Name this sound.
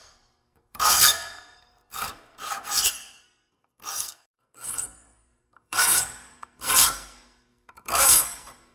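file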